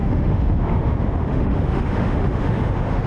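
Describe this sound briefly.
Corvette V8 engine pulling hard and backing off over and over, its pitch rising and falling as the car accelerates and slows through an autocross course, under heavy wind buffeting on the microphone.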